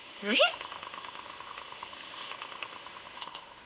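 Electric spinning wheel (Hansen Mini-spinner) switched on: a short rising whine about half a second in as it spins up, then a steady motor hum with fast, even ticking as the flyer turns. The sound fades near the end.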